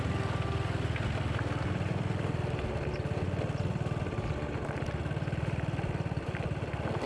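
Small motorbike engine running steadily at low speed, a continuous low putter of rapid firing pulses.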